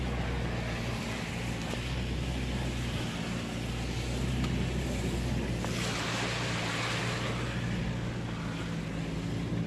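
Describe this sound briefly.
Car engine running under load while the tyres churn through mud and slush, heard from inside the cabin, with a steady low drone.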